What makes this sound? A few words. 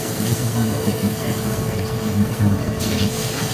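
griddle sizzle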